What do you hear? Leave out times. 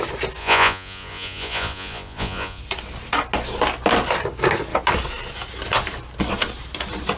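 Cardstock being folded along its score lines and creased with a bone folder: irregular crinkles, taps and short scraping strokes of paper and tool against the mat.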